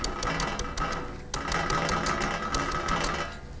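Kitchen knife cutting through a raw banana flower: a run of quick, fairly even clicks and crunches as the blade works through the tightly packed layers, over a faint steady hum.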